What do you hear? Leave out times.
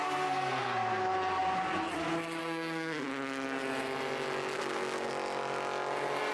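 Race car engines at speed, several cars overlapping, sports-prototype and GT machines. The engine notes step up and down in pitch as the cars shift gears through the corners.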